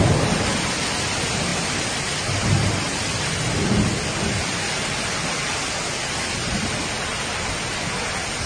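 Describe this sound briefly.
Hurricane rain and wind: a steady hiss of heavy rain and storm gusts, with low rumbling surges.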